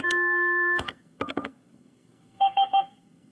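Avaya 1416 desk phone placing an intercom page: a key click, a steady tone lasting under a second, a few more key clicks, then three quick beeps about two-thirds through as the page channel opens.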